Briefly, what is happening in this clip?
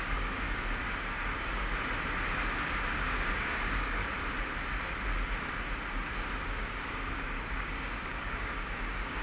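Steady wind rush and road noise on the microphone of a camera mounted on a motorcycle riding along at speed, with the bike's engine running underneath.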